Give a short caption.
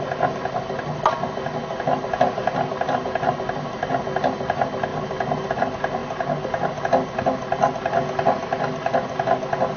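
Steady fine crackling and bubbling hiss from a homemade Stirling engine rig running over its flame, with the water at the engine heating toward the boil.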